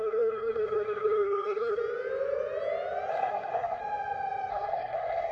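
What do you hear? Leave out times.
Emergency alert siren wailing. The tone rises quickly.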